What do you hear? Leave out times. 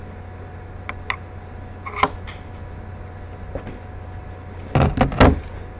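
Steady low electrical hum under scattered knocks and clicks.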